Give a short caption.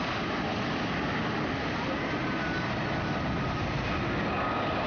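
Swiss Boeing 777-300ER's twin GE90-115B turbofans at takeoff thrust during the takeoff and climb-out: steady, loud jet noise with a faint whine riding on top.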